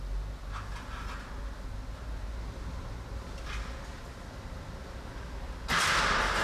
sometimes you can hear silence to ...
Maribor, Slovenia